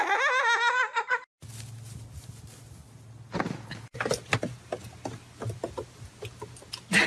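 A person's high, quavering laugh for about two seconds, rising in pitch and cut off abruptly. It is followed by a steady low hum with scattered knocks and clicks.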